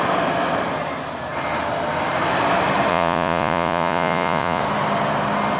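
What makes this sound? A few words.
backup alarm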